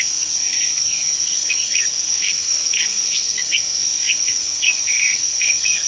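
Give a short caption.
Birds calling in quick runs of short chirps over a steady, high-pitched insect drone.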